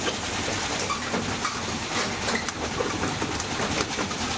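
Small tourist road train rattling and clattering over the paving of a narrow alley, a steady din of running noise crowded with quick loose knocks from the shaken carriages.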